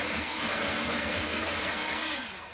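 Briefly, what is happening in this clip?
Electric hand mixer with twin wire beaters running steadily as it whips a thin egg-and-milk mixture in a plastic bowl.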